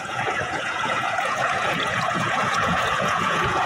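Muddy water running along a small earthen irrigation ditch, a steady trickling rush that grows slowly louder.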